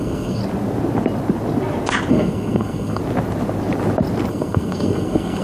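A horse's hooves stepping: a few scattered, irregular knocks, the sharpest about two seconds in, over a steady low background noise.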